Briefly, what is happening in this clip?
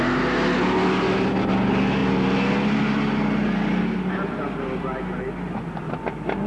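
Engines of several dirt-track race cars running hard as the pack races, their pitch rising and falling as they accelerate and lift.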